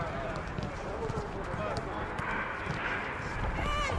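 A football kicked back and forth in quick passes, giving a string of short thuds, among players' calls and shouts.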